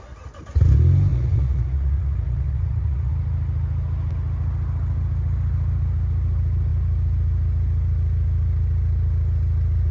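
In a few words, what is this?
car exhaust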